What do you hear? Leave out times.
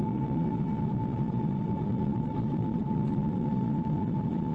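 Steady roar of a jet airliner in flight, heard from inside the cabin: engine and airflow noise, with a steady single-pitch whine over it.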